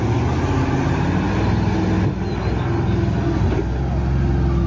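Water tanker truck's diesel engine running under load as the truck drives through deep mud: a steady low engine drone under a loud, noisy rumble.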